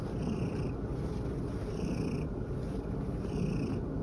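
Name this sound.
cat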